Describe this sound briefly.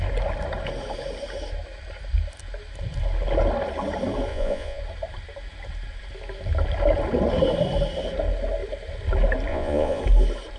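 Underwater sound of a Stanley CS-06 hydraulic chainsaw cutting a wooden piling.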